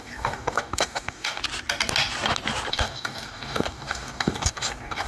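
A small Torx screwdriver clicking and scraping in the screw heads as Torx screws are backed out of a plastic gauge housing. The clicks and taps are irregular, with a busier run of them about one and a half to two and a half seconds in.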